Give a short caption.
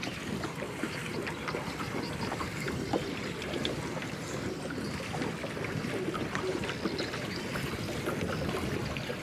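Steady sloshing and splashing of shallow, muddy floodwater as a push net is shoved through it, with many small crackles.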